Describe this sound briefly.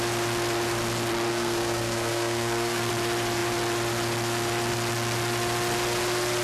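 Electric motor and propeller of a Durafly T-28 Trojan RC model plane running steadily in flight, heard very close from a camera mounted on the plane: a loud, steady whine over rushing air noise.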